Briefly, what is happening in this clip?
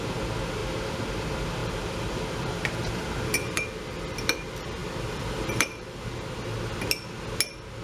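A steady fan-like hum with a handful of sharp, ringing clinks of glass on ceramic, as a sauce bottle is tipped over a bowl.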